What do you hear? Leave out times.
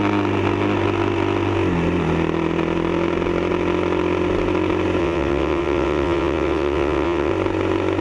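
Kawasaki KLR dual-sport motorcycle's single-cylinder engine under way.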